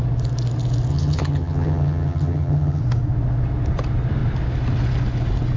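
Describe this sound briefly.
Steady low drone of the sportfishing boat's engine, with a few faint scattered ticks.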